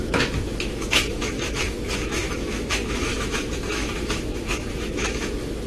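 Speedcube being turned by hand: quick, irregular plastic clicks of the layers, several a second.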